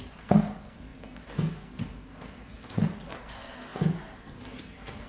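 Feet landing on an exercise mat over a wooden floor during alternating lunges, a dull thud roughly once a second.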